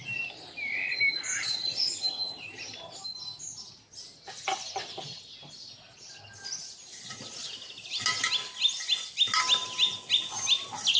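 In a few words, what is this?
birds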